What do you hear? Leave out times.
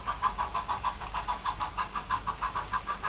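Märklin H0 model freight train of tank and silo wagons rolling past.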